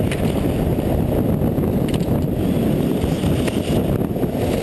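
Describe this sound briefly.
Wind buffeting a helmet camera's microphone during a fast downhill ski run.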